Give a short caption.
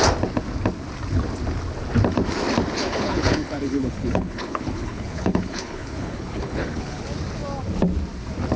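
Wind buffeting the microphone and water rushing along the hull of a small sailboat running under spinnaker, with scattered sharp knocks and clicks on deck.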